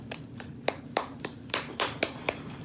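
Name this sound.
plastic bottle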